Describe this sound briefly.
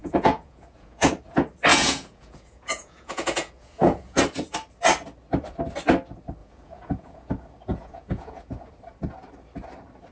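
A block of mozzarella scraped up and down a hand cheese grater.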